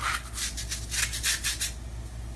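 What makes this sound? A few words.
paintbrush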